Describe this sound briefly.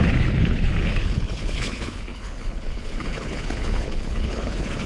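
Wind buffeting the microphone.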